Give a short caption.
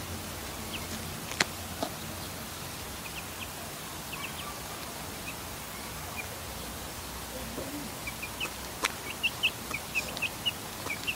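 Young chicks peeping.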